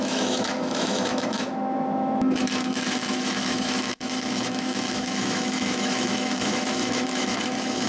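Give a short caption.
Arc welder laying beads on a steel exhaust pipe: the arc gives a steady crackle that stops for a few short pauses between welds, with a low steady hum underneath.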